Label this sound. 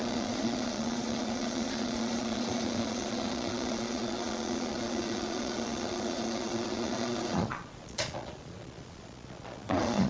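water dispenser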